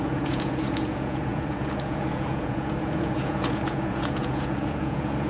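Paper butter wrapper rustling and a metal spoon scraping butter off it into a plate of mince, a few soft crackles and clicks spread through, over a steady low hum.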